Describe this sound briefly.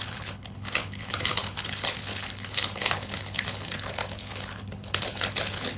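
Hands kneading and stretching sticky homemade glue slime with sequins mixed in, in a plastic bowl: irregular crinkling, crackling and sticky clicks.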